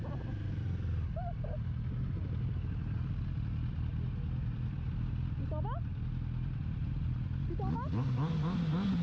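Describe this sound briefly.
Motorcycle engine idling, with throttle blips that rise and fall in pitch.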